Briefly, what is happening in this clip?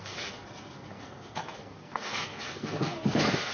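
Someone bouncing on a trampoline.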